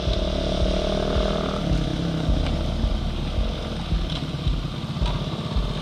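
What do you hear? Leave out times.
Off-road motorcycles riding through a shallow river, their engines running with a wavering pitch as the riders work the throttle.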